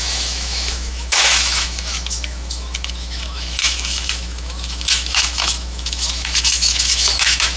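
Cardboard trading card box being handled and opened by hand: scattered scrapes, rustles and light taps, the longest scrape about a second in and a run of quick ones near the end.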